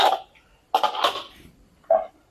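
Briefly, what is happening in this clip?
Hands working portions of rice-flour dough.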